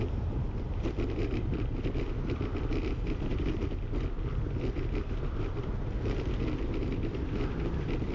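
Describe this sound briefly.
Wind buffeting the microphone of a camera on a moving bicycle: a steady low rumble that never lets up.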